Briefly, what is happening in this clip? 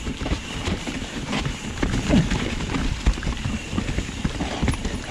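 Trek Remedy mountain bike clattering and rattling as it rides down a rough trail over rocks and roots: a dense, irregular run of knocks and clicks over a steady rushing noise.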